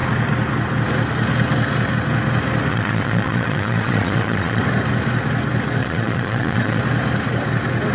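Large wheeled farm tractor's diesel engine running steadily, hitched to a truck it is towing through mud.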